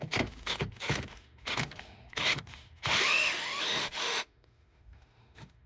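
Tools at work on a 10 mm bolt: a string of sharp clicks, then a power driver's motor whirring for about a second and a half with a wavering pitch before stopping suddenly, as the bolt is backed out.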